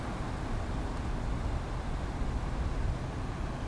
Santos, Brazil - Mar de Santos / Sea of Santos
Mar de Santos, entre os canais 4 e 5. Sea of Santos, between the 4th and 5th canals of the city. Recorded using TASCAM DR-05